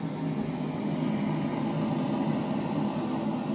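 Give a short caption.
Steady hum and whir of an electric fan or air-handling unit, holding level with no breaks.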